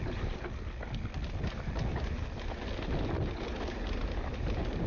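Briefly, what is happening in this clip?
Wind buffeting the camera microphone as a Pivot Switchblade full-suspension mountain bike rides fast down a dry dirt trail, with tyre noise and frequent short knocks and rattles from the bike over bumps.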